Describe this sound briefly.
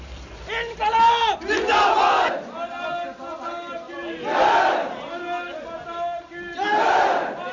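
A large crowd shouting slogans in call and response.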